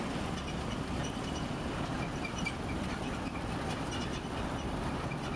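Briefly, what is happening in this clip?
Potato sorting and loading conveyors running steadily, with the potatoes tumbling and rolling along the belts.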